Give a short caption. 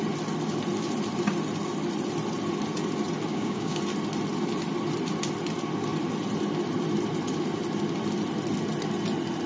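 Steady, even stovetop cooking noise from stir-frying fried rice in a nonstick pan, with a couple of faint spatula clicks.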